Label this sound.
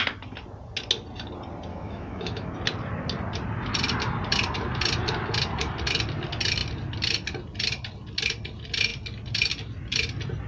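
ratchet wrench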